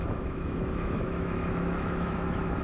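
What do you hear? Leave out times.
Engine of a moving vehicle running steadily, with wind noise on the microphone.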